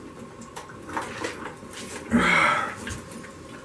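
Diet Coke gulped from 2-liter bottles, with faint gulps and glugs, then a loud breathy gasp about two and a half seconds in as one drinker comes up for air.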